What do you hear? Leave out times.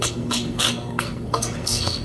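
Irregular clicks and scuffs of hands handling things close to the microphone.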